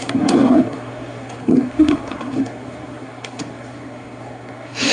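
Small metallic clicks and taps of an Allen wrench being fitted into and turning the hand-grip screws on the plastic-gripped frame of an airsoft M9 pistol, with one sharper click a little under two seconds in. A short soft hiss comes near the end.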